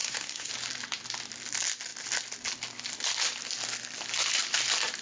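Wrapper of a trading card pack crinkling and crackling in a run of irregular rustles as it is handled and opened.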